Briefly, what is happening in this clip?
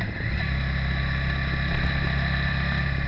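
Motorcycle engine running steadily at riding speed, its note changing in steps a few times as the revs shift, over constant road and wind noise.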